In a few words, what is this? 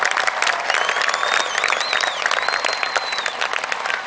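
applause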